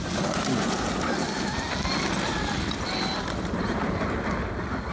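Large-scale RC monster truck driving over loose dirt: a motor whine that rises and falls over the crunch and hiss of its tyres on the dry track.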